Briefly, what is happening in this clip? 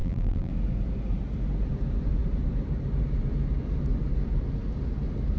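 Road and engine noise inside a moving car: a steady low rumble.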